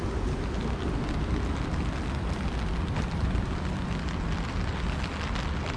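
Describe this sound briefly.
Wind buffeting the microphone in a steady low rumble, over the hiss of rain.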